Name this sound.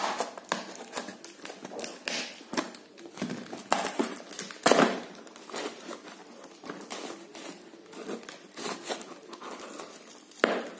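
plastic bag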